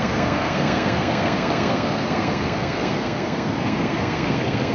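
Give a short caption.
Mountain river in flood after heavy rain, muddy water rushing through a concrete channel and foaming over its stepped drops in a loud, steady rush.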